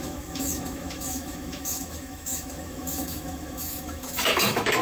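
Gear puller being worked to draw the timing sprocket off a small-block Chevy crankshaft: a tool turning the puller's screw in short strokes, a sharp click about every half second, then a louder metallic rattle near the end.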